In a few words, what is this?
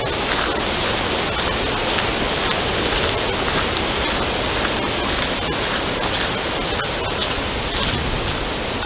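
wind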